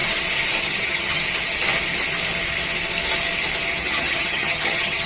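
Limca boiled down almost dry in a steel bowl over a gas burner: the thick sugary residue gives a faint, steady sizzle with light crackles as the last water cooks off and a brown-yellow layer forms at the sides.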